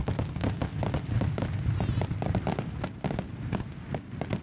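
Fireworks display with aerial shells bursting in quick succession: a dense run of bangs and crackles, several each second, over a low rumble.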